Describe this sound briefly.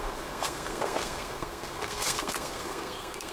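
Honeybees buzzing steadily around an open hive, with a few short knocks and clicks from wooden hive boxes being handled.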